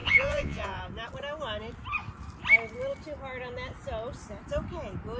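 A dog yipping and whining excitedly in a quick series of high calls that bend in pitch, with one sharper, louder yelp about two seconds in.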